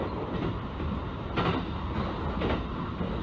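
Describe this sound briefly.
Train running at speed, heard from inside the passenger car: a steady rumble of wheels on rail, with the clickety-clack of wheels passing over rail joints, often in pairs.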